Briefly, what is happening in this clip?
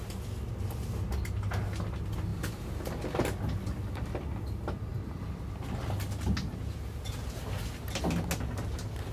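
Old KMZ passenger lift (1996, 1 m/s) travelling in its shaft, heard from inside the cab: a steady low hum, with frequent clicks and rattles from the car, a few of them sharper knocks.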